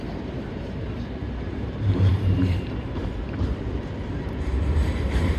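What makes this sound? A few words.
traffic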